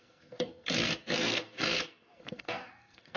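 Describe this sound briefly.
A handheld power tool running lug nuts onto a truck wheel's studs in short bursts. There are about a dozen bursts in clusters of two to four, with metal clatter between them.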